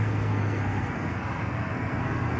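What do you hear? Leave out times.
Motor vehicle engine and traffic noise.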